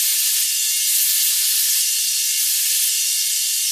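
Belt grinder running a non-woven Scotch-Brite belt with a steel hammer head held against it for polishing: a steady hiss.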